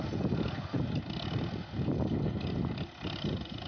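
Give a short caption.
Belarus tractor's diesel engine running continuously while it works a front-end loader digging earth, rising and falling in level.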